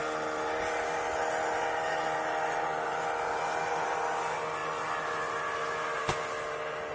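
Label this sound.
engine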